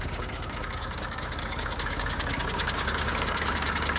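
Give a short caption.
A few faint clicks.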